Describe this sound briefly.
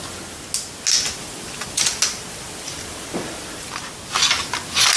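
Irregular clicks and knocks of plastic and metal parts being handled as a Blu-ray player's disc drive is reassembled and fitted back into its metal chassis.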